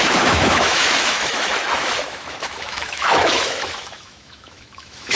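A man in clothes falling into river water: a loud splash, then water sloshing and churning as he flounders, dying away over a few seconds. There is another short splashing burst about three seconds in and one more near the end. He has slipped on the muddy bank.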